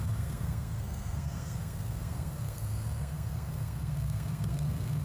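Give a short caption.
Handheld butane torch lighter's flame running with a steady low rumble as it burns shimpaku juniper foliage.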